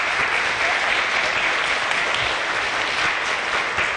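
An audience of schoolchildren applauding: a steady, dense round of clapping.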